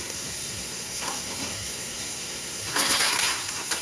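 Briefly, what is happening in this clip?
Camping gear being handled on gravel: a few soft rustles.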